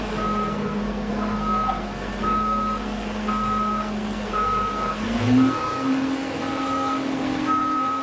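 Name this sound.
travel lift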